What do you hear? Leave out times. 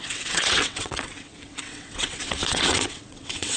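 Paper being handled close up: an envelope torn open and a folded letter unfolded, with tearing, rustling and crinkling.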